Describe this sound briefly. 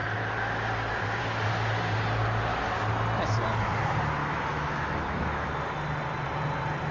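Car engine and road noise heard from inside a moving car: a steady low engine hum under tyre and wind hiss.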